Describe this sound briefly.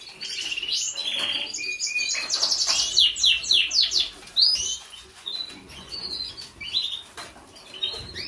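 Caged canaries singing.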